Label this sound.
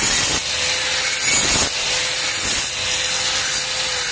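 angle grinder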